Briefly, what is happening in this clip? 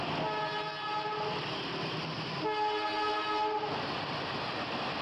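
Train horn sounding Semboyan 35, the Indonesian railway horn signal, in repeated multi-tone blasts.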